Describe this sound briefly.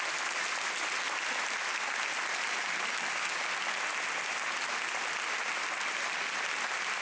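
Audience applauding, a dense and even clapping that holds steady throughout.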